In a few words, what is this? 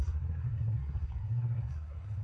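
rumble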